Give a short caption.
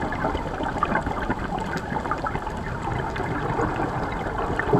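Underwater sound of a scuba diver breathing through a regulator.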